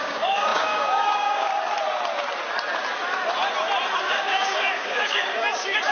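Spectators in a sports hall shouting and talking at once during a kickboxing bout, many voices overlapping.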